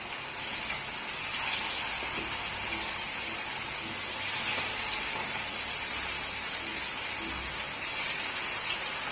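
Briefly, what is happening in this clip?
Marinated chicken 65 pieces deep-frying in hot oil in a pan: a steady sizzling hiss that swells briefly a few times.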